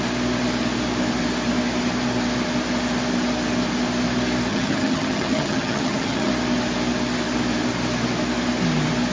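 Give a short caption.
A steady machine hum with a low droning tone, unchanging throughout.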